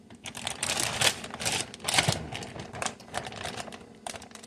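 Plastic zip-top freezer bag crinkling and rustling in irregular bursts as it is handled close to the microphone.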